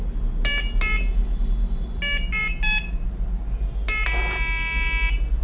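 Breadboard buzzer of an Arduino memory game beeping: a run of short beeps at several different pitches as the buttons and LEDs light in turn, then one long, steady tone of about a second near the end, the game's sound for a lost round.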